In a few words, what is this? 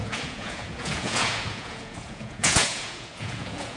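resistance band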